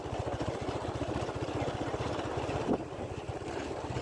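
Motorcycle engine running steadily on the move, with a fast, even engine beat and a brief knock about three seconds in.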